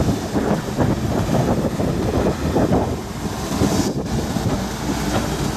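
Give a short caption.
Sumitomo SH120 hydraulic excavator's diesel engine running under load as it works its bucket in deep wet mud, the machine bogged down and trying to free itself.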